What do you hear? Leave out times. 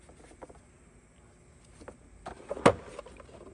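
Metal hand tools and sockets clinking and knocking in a steel tool chest.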